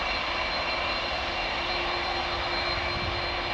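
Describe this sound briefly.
Twin turbofan engines of an Airbus A320-family airliner at take-off thrust during the take-off roll, lift-off and climb-out.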